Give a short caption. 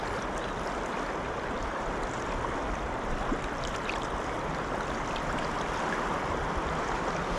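Steady rushing of the River Tay running high and fast after rain.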